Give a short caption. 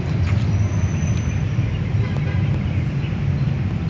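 Steady low outdoor rumble, with a few faint high bird chirps here and there.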